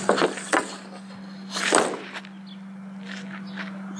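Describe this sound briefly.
Hockey stick blade working pucks across a plastic shooting pad.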